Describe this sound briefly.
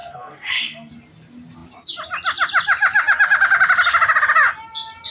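Barred antshrike singing.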